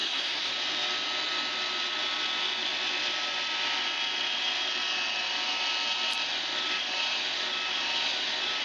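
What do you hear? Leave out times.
iRobot Roomba 530 robot vacuum running on carpet: a steady whir of its motors with a thin whine over it.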